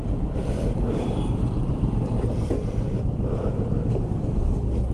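Motorcycle engine running steadily under way, with road and wind noise.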